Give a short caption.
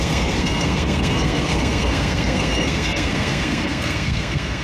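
ÖBB Cityjet (Siemens Desiro ML) electric multiple unit running past on the rails.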